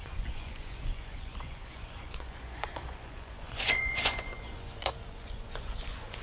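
A disc golf putt hitting the chains of a Dynamic Discs metal basket: two quick metallic clanks with a short ringing chime about four seconds in, then a lighter clink about a second later.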